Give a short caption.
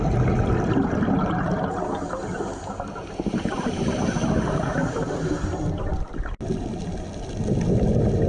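Scuba regulator breathing heard underwater.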